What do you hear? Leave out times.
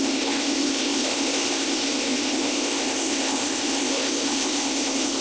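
Chicken pieces sizzling and bubbling in their juices on a hot grill tray, a steady hiss, over a constant motor hum.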